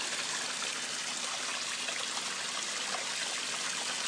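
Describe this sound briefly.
Koi feeding at the pond surface: a steady watery churn of many small slurps and splashes as they suck down floating pellets.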